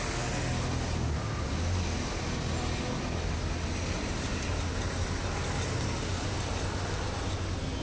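Steady street traffic noise: a constant hiss of passing vehicles with a low engine rumble underneath.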